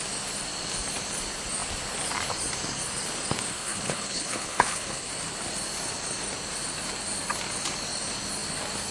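Steady high-pitched chorus of night insects, with a few faint clicks and taps.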